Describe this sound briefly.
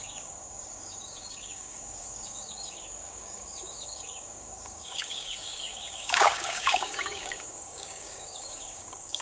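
Shallow river water splashing and sloshing as hands reach into it and feet wade through it, in a handful of separate splashes.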